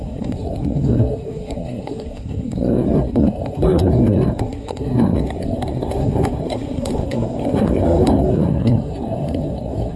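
Horses' shod hooves clip-clopping on a paved lane at a walk, several uneven strikes a second from more than one horse, over a low uneven rumble that swells and fades.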